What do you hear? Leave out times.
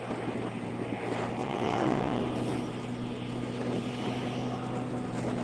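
Motorbike engine running at a steady cruising speed, a constant drone with wind and road noise.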